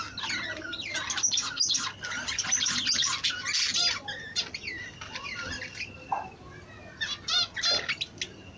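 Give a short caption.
A flock of budgerigars chattering: rapid, high chirps and warbles in bouts, with short pauses between them. A soft thump comes part way through.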